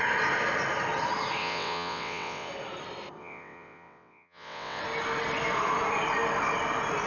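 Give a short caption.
Outdoor background noise with a thin, steady high-pitched whine.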